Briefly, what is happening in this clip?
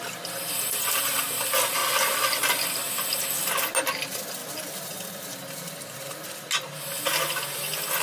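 Kitchen tap running into a stainless-steel sink while raw chicken fillets are rinsed in a plastic tray. The rush of water rises and falls as the stream hits hands, plastic and meat.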